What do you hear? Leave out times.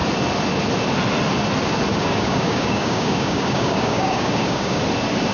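Steady rushing noise of factory machinery and ventilation around a car test stand, even and unchanging, with a faint high steady whine running through it.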